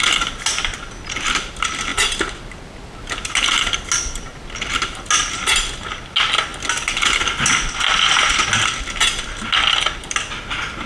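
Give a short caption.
Dillon SL900 shotgun-shell reloading press being cycled: repeated sharp metallic clicks, clacks and rattles from its mechanism as shells are loaded, in runs with short lulls.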